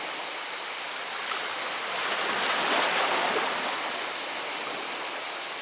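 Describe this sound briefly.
Sea waves washing against rocks.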